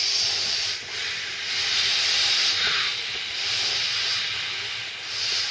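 Breath being blown by mouth into the valve of an Intex airmat: a steady airy rush of air, easing briefly about a second in and again around five seconds in.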